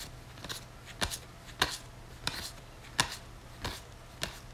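Card-game cards being thumbed through one at a time from a hand-held stack. Each card slid off the top gives a short, crisp snap, about eight in a row, each roughly two-thirds of a second after the last.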